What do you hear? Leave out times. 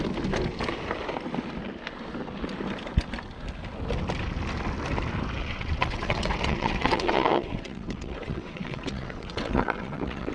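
Kona Process mountain bike running down a dirt singletrack: tyres rumbling and crunching over the dirt and stones, with the bike clattering over bumps in many short knocks.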